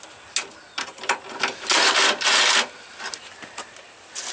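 Cordless drill with a socket extension spinning out the 10 mm headlight mounting bolts in short trigger bursts, the longest and loudest lasting about a second starting about one and a half seconds in. Light clicks and rattles follow.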